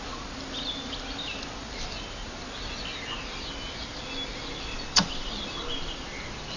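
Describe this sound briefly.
Birds calling at an outdoor bird table.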